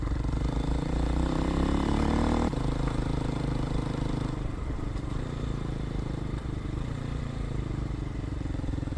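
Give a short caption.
RPS Hawk X 250 dual-sport motorcycle's single-cylinder engine running under way.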